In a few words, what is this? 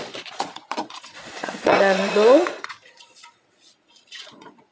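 bowl of water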